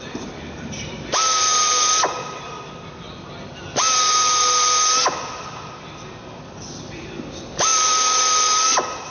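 A hand-held pneumatic air drill runs in three short bursts of about a second each, a steady whine over air hiss, starting and stopping sharply. It is driving a splined bit to unscrew corroded aluminium plug rivets from an aircraft wing panel.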